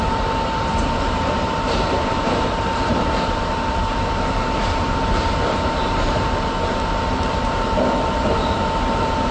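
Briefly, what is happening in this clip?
New York City Subway train rolling slowly around the tight curve of the old South Ferry Loop, heard from inside the front car: a steady rumble under a constant high whine.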